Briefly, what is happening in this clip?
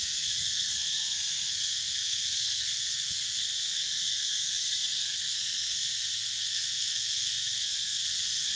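A steady, unbroken high-pitched insect chorus, with a low rumble underneath.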